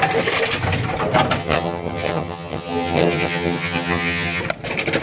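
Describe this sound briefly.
Plastic PET bottles clattering and crackling as a bottle-recycling machine takes them in and crushes them, a busy run of clicks and knocks.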